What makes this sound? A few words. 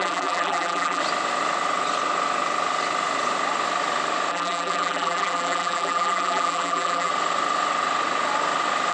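ambience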